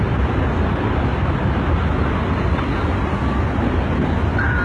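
Strong wind rushing steadily, a constant rough noise with no letup. Near the end a thin, slightly falling tone sounds over it.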